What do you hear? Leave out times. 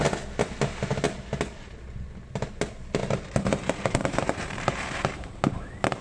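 Fireworks going off in rapid succession: many sharp bangs and dense crackling.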